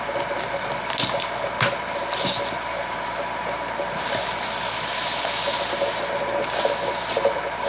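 Paper notebook pages rubbed and pressed flat by hands with a soft rustle, and a few light metal clicks as a wire page clip is set over the pages. A faint steady hum runs underneath.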